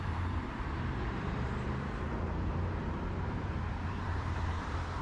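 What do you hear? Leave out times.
Street traffic with a heavy vehicle's engine running close by, a city bus or traffic at the stop: a steady low hum over road noise.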